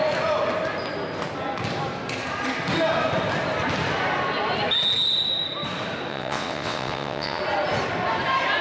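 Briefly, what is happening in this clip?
Volleyball being struck and bouncing on a hardwood gym floor, with players' and spectators' voices echoing in the large hall.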